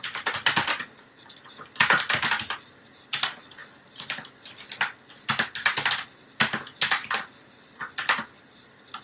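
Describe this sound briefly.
Typing on a computer keyboard: quick runs of keystrokes in several short bursts, with brief pauses between them.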